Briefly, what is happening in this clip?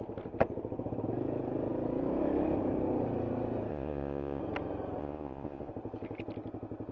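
Trail motorcycle engine running on a rough, overgrown dirt track, with the revs rising a couple of times and scattered sharp clicks and knocks.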